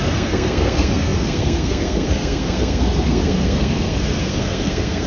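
Steady rush of ocean surf breaking on the shore, with a low rumble underneath.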